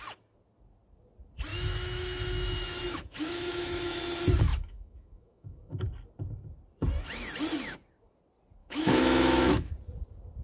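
Cordless drill driving screws into a wooden support strut, in four short runs of a second or so each with pauses between, the last one the loudest.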